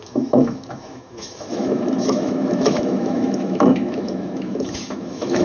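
Metal lathe spindle running with the workpiece turning between centres: a steady hum that starts about one and a half seconds in. A sharp knock comes just before it starts and another about three and a half seconds in.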